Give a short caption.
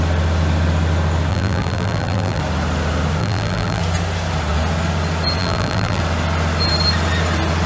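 Diesel engine of a crawler bulldozer running steadily under load as it pushes and spreads sand.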